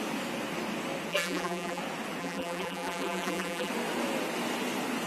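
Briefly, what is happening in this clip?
Steady vehicle noise.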